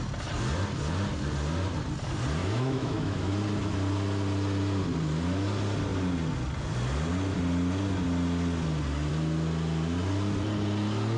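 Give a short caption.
Freshly rebuilt, turbocharged Toyota 2JZ straight-six running on its first start after the rebuild, still cold.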